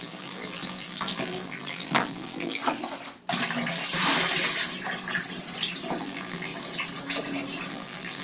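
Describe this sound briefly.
Tap water running steadily into a container being filled.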